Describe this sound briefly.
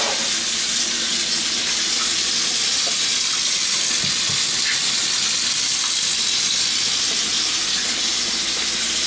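Oil sizzling steadily in a hot frying pan for pancakes.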